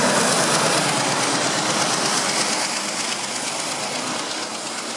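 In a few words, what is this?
diesel locomotive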